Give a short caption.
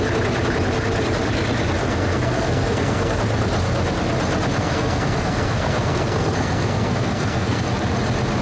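Vintage farm tractor engine running steadily.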